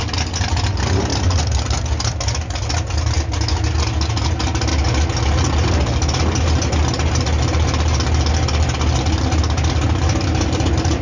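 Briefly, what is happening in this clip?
Drag race car engines idling steadily with a low rumble.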